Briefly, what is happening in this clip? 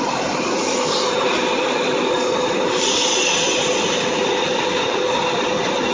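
Steady road and running noise heard from inside a moving vehicle's cabin, with a faint steady hum.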